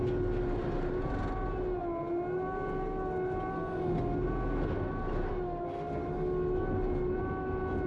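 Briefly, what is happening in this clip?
Hydraulic mulcher head on an ASV compact track loader running at full speed: a steady high whine from the spinning drum over the loader's engine.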